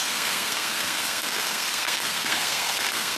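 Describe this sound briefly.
Steady outdoor hiss dotted with scattered sharp taps and ticks.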